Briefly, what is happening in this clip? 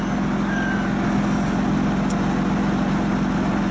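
John Deere 8220 tractor's six-cylinder diesel engine running steadily.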